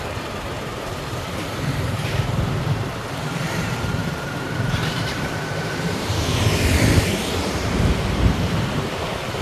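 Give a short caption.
Street traffic: engines running and vehicles passing close by, three passes louder than the rest.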